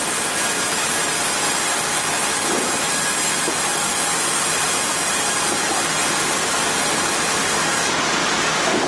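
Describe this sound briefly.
Hardwood sawmill machinery running steadily: the continuous din of the sawing line and its powered roller conveyors moving oak cants and boards.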